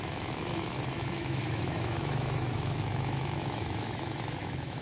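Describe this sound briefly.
Steady, loud, low mechanical rattle of a running machine, with a wash of noise over it.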